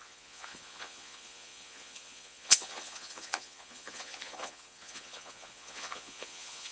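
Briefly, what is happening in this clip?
Pieces of firewood being handled and worked by hand: scattered light clicks, knocks and scraping of wood on wood.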